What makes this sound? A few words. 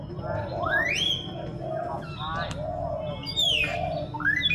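animal call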